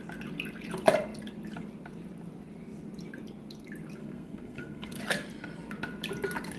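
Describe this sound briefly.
Canned peach halves in syrup sliding out of a tin can and dropping into a glass blender jar, a few wet plops and drips.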